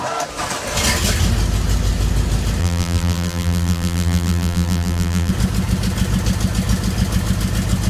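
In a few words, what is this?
race car engine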